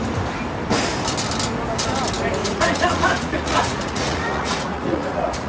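Low, indistinct voices over a steady background, with scattered sharp clicks and knocks.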